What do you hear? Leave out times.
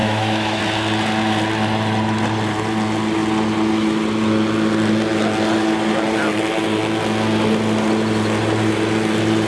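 DeWalt FlexVolt 60V cordless electric push mower running under load, its blade spinning with a steady hum as it cuts wet, dewy grass.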